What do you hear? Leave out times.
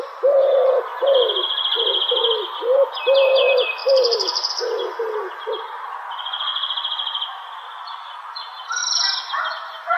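Park ambience: songbirds chirping and singing in short phrases and trills throughout, over a steady background hiss.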